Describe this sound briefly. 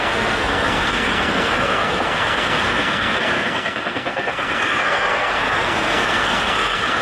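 Long container freight train rolling past.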